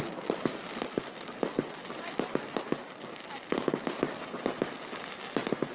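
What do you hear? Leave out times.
Aerial fireworks bursting.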